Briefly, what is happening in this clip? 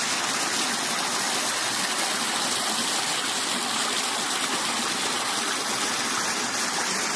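Mountain stream cascading over granite rock ledges into a pool: a steady rush of falling and splashing water.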